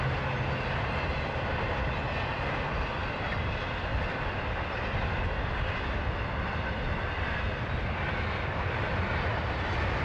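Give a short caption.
Double-stack intermodal freight train's container well cars rolling past: a steady rolling noise of steel wheels on rail, heaviest in the low end.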